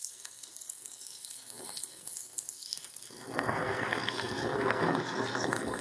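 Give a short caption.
Shielded metal arc (stick) welding with a 3/32-inch E308L-16 stainless steel electrode at 85 amps DCEP.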